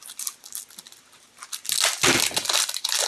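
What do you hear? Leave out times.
Thin plastic shrink wrap crinkling and tearing as it is peeled by hand off packs of playing cards, in irregular bursts with short quiet gaps.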